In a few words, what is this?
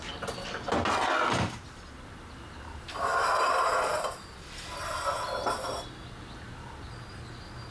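dishes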